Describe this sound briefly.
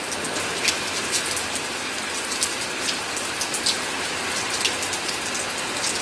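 Steady rain falling on pavement, with many sharp close drops ticking irregularly over the hiss.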